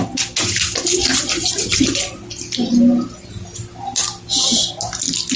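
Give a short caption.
Homemade slime being squeezed and kneaded in the hands, giving irregular wet clicks and crackles.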